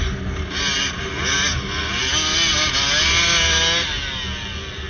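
Enduro dirt-bike engine revving hard under load up a steep loose climb, its pitch rising over a couple of seconds. It cuts off sharply about four seconds in, leaving a quieter engine running.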